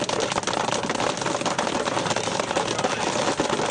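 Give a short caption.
Hailstones pelting a moving car's roof, windscreen and mirrors in a loud, dense, unbroken clatter of impacts. The din is too loud to hold a conversation in the car without shouting.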